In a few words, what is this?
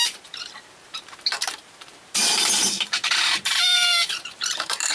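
hoist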